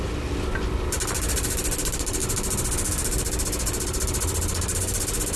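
Gas torch flame hissing steadily as it heats a red-hot steel joint.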